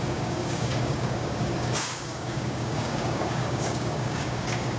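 Commercial gas range burning on high flame under sauté pans: a loud, steady roar with a low hum under it, and a few light clinks of utensils.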